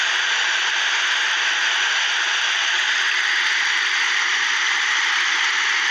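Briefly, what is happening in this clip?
Steady roar and hiss of fast-flowing muddy floodwater in a flash flood.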